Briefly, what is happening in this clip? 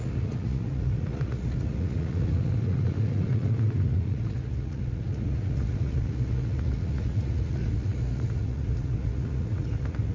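Semi-truck engine and road noise heard from inside the cab while driving, a steady low drone.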